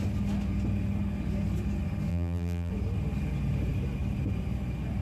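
Z20500 double-deck electric commuter train running, heard from inside the carriage: a steady low rumble with a hum that drops out about two seconds in, a few light rattles, and a single knock late on.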